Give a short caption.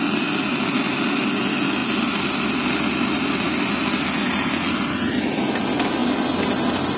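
Steady hiss of untuned FM radio static played through the MZ M423SP soundbar's speakers after it switches to FM mode with no station tuned.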